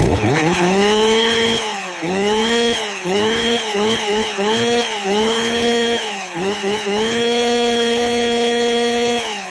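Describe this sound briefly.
Husqvarna 254 XP two-stroke chainsaw pull-started and running. It is revved over and over with the throttle.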